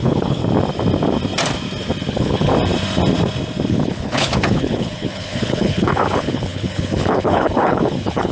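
Kohler diesel engine of a Toro Groundsmaster 455D wide-area mower running steadily, with two sharp clicks about one and four seconds in.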